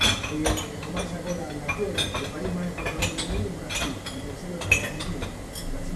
neighbourhood café, south cologne, may 30, 2008. - project: "hasenbrot - a private sound diary"